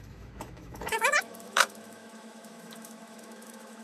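Steel bearing race and socket driver being handled on a workbench: a short rising squeak about a second in, then a single light metallic click, over a faint steady hum.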